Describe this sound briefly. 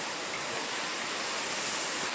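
Heavy storm surf and wind from Hurricane Dorian on the Atlantic shore: a steady rushing noise that swells slightly now and then and never lets up.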